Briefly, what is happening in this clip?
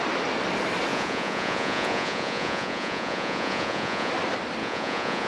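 Long freight train of double-deck car-carrier wagons loaded with cars rolling past, with the steady noise of its wheels running over the rails.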